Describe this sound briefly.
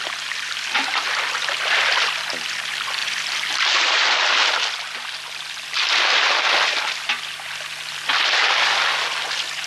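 Water being bailed out of a swamped wooden boat with a plastic bucket and poured over the side.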